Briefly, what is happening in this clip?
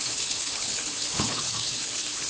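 Marinated wild turkey breast pieces sizzling steadily on a charcoal grill's wire grate. A dozen or so light knocks come from the metal tongs as the pieces are turned.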